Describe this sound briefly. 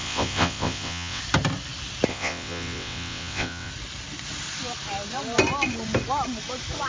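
Noodles sizzling on a hot flat griddle, with a metal spatula and tongs clattering and scraping against the iron in many quick, irregular strikes as they are tossed.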